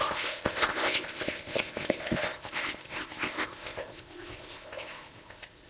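Hands working a whole raw chicken: quick wet squelches and crackling rustles as lemongrass and leaves are pushed into its cavity, thinning out to quieter handling noise about four seconds in.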